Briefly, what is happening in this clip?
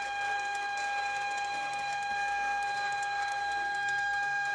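Ceremonial siren, set off by the button press that marks the official opening. Having wound up, it holds one steady pitch with its overtones.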